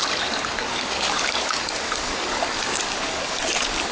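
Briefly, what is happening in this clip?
River water rushing steadily.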